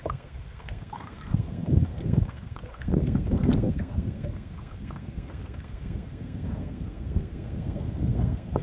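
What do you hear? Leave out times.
Cast net being hauled out of the water into a small boat: water splashing and streaming off the mesh, with knocks and low thumps against the hull.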